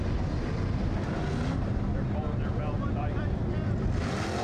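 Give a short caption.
A field of dirt-track stock cars running together around the oval, their engines a loud, steady drone with no sharp changes.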